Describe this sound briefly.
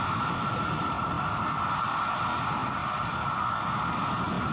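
A jet turbine running steadily: a constant high whine over a loud rushing noise.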